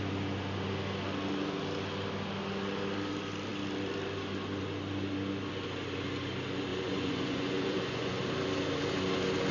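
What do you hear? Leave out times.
Scag Cheetah zero-turn riding mower running steadily and cutting semi-tall bahia grass: a constant engine note with the whir of the blades.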